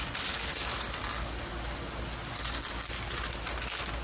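Clear plastic protective film on a diamond painting canvas crinkling and rustling as hands smooth and press it down, with a few light crackles.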